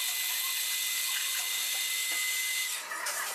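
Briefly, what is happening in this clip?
Mini lathe starting up and running, a steady high-pitched motor whine, while a cutting tool turns a small brass rod held in the three-jaw chuck.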